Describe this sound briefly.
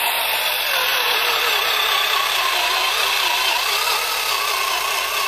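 Radio-controlled model dump truck's electric drive whining, rising and falling in pitch as it drives in, over a steady mechanical whine.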